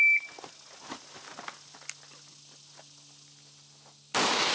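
A shot timer's start beep, one short high tone, then about four seconds later a single loud rifle shot from an AR-style carbine, its echo trailing away.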